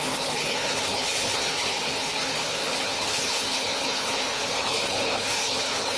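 Steady mechanical drone like a running engine, with a few constant hum tones and a slight swell about four and a half seconds in.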